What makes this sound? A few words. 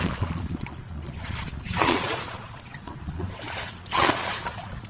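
water splashing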